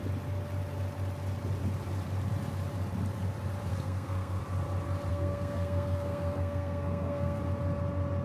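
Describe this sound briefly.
Cruise boat's engine running steadily with a low, pulsing drone and a faint steady whine.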